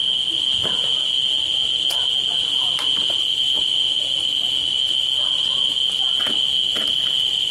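Crickets chirring in one steady, unbroken high trill, with a few short sharp clicks over it.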